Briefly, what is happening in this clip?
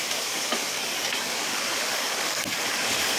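Rush of water and spray along a Tricat 25 trimaran's hulls sailing at speed, with wind on the microphone.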